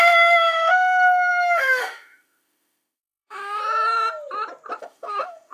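A rooster crowing once, a long call that steps up in pitch midway and falls off at the end. After a second or so of silence, a chicken clucks in a string of short calls.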